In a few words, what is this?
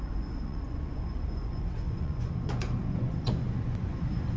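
engine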